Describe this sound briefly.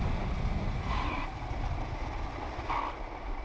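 Radio-controlled off-road car driving over grass, heard from a camera mounted on it: a steady rumble of tyres and jolts under the motor's whine.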